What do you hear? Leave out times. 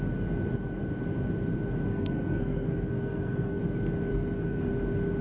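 Jet airliner engine and airflow noise heard inside the cabin, steady and loud.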